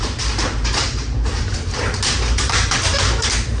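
A dog's claws clicking and tapping on a hardwood floor as it runs to fetch a toy, in quick, irregular clicks.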